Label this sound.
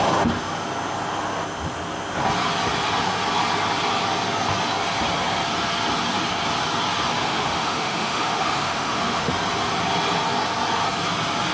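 vacuum cleaner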